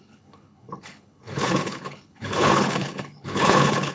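Sewing machine stitching through cloth in three short runs of about a second each, after a couple of light clicks. This is a test run after the upper thread tension was loosened, and it produces a correct stitch with no loose loops.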